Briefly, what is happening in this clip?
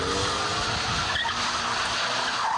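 A hatchback car's engine revving up and down as it is manoeuvred hard around a tight cone course.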